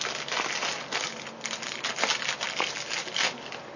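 Plastic packaging crinkling in irregular bursts as hands handle a just-opened blind-bag toy and its wrapper.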